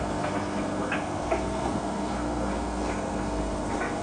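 Aquarium pump humming steadily, with small irregular ticks about once a second over a faint watery hiss.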